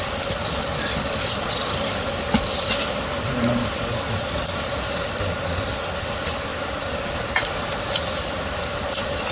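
An insect chirping steadily in the bush: short high chirps, each sliding down in pitch, about two a second, over a faint steady hum, with a few sharp knocks.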